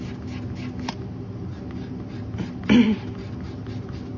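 Prismacolor colorless blender pencil rubbing over colored pencil layers on toned mixed-media paper, burnishing the fur in short strokes. About three seconds in, a brief louder sound stands out.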